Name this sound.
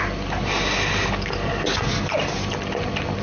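food wrapper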